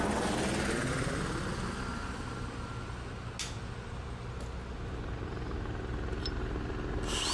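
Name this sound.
drill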